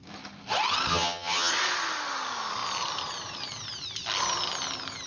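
Motor of an NRT Pro 500HD corded electric drill triggered to full speed with its bit in a wooden plank, then released and winding down with a falling whine. About four seconds in it is briefly run again and coasts down once more.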